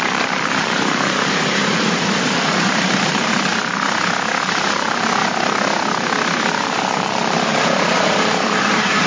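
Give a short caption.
Airbus Helicopters H145 D3's twin Safran Arriel 2E turboshaft engines and five-blade rotor running steadily, with a constant high turbine whine over the rotor noise.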